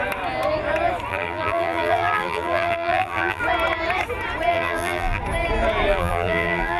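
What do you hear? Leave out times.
Crowd of children shouting and cheering at once, many high voices overlapping with no single speaker standing out, over a low rumble.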